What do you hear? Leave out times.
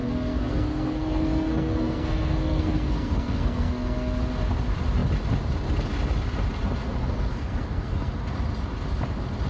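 BMW M2 Competition's twin-turbo straight-six driven hard, its pitch climbing and dropping with the revs several times, over a steady low rumble of road and wind noise.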